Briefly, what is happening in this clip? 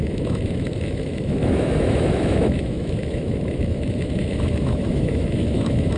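Riding noise from a Xiaomi M365 electric scooter in motion: wind rumbling on the microphone and tyre noise from the path, with frequent small clicks and knocks from bumps.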